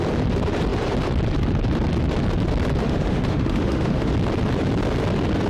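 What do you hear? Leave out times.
Abarth 500 race car at speed, heard from a camera on the outside of the car: the engine and heavy wind buffeting on the microphone blend into one loud, steady, distorted rush.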